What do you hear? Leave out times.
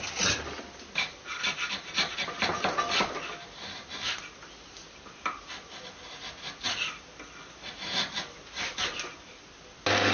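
A freshly sharpened chisel pares a piece of wood held in a vise, with quiet scraping cuts and small clicks.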